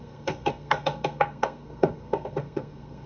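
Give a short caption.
A shaker bottle shaken over a glass jar.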